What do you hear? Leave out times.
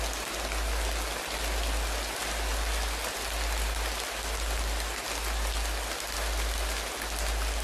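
Rain ambience.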